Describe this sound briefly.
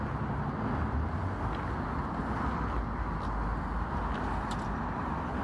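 Steady city street traffic noise with a deep rumble, picked up by a phone's built-in microphones, with a few faint clicks through it.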